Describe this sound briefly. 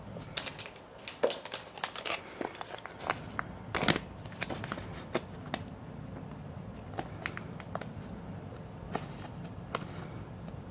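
Plastic, foil and paper ration wrappers crinkling and rustling as they are handled, with many irregular sharp crackles.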